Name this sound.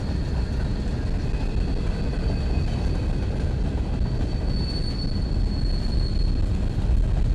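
train wheels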